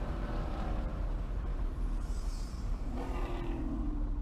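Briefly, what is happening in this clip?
A sports car's engine heard from inside the cabin at track speed, pulling through the gears.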